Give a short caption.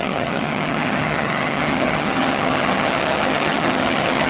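Jet engine noise from a Boeing 747-400 freighter's four engines as it rolls along the runway after landing.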